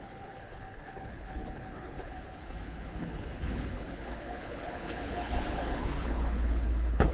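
A motor vehicle passing close by on the street: a deep rumble that builds to a peak about six and a half seconds in and then falls away, with one sharp click near its loudest point.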